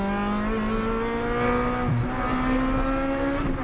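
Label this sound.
car engine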